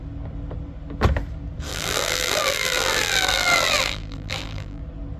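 A handheld power drill-driver runs for about two seconds on a screw, its motor whine falling in pitch as it slows. A sharp click comes just before it.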